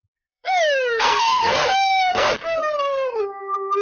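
Dog howling: after a brief pause, one long howl that starts high, drops in pitch about three seconds in and holds there, with a few short harsh blasts over it.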